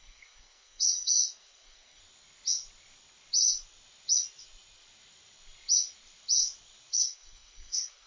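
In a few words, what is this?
bird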